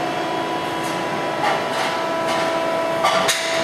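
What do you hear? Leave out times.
Blown 357 cubic inch small-block Chevy with a 6-71 supercharger running steadily, a steady whine under irregular sharp knocks.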